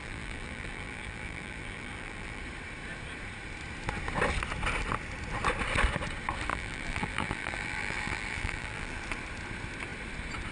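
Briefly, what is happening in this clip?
Riding a road bicycle in a group.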